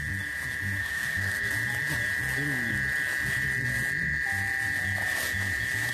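Steady high-pitched buzzing of an evening insect chorus, with irregular low pulsing calls beneath it.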